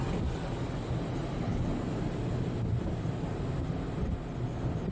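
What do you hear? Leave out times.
Tunnel car wash heard from inside the car's cabin.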